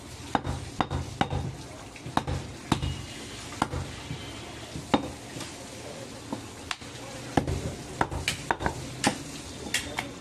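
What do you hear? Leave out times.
A butcher's large knife slicing goat meat and knocking and scraping against a wooden log chopping block, making irregular sharp clicks and taps.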